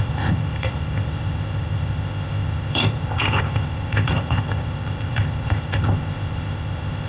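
A person clicking and tapping at a device: scattered sharp clicks, the loudest about two and a half seconds in and a cluster over the next few seconds, over a steady low hum.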